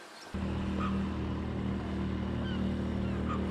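Small outboard motor on an inflatable dinghy, running steadily as the boat motors across the water. It cuts in abruptly about half a second in, with a few faint short chirps over it.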